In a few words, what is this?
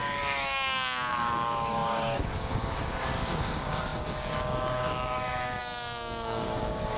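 model airplane engine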